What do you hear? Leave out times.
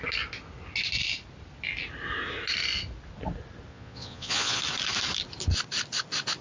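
Aerosol spray-paint can hissing in many short bursts.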